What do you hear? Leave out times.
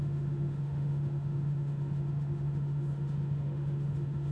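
Jet airliner's engines idling, heard from inside the cabin over the wing as a steady low hum with fainter steady tones above it, while the plane waits for takeoff.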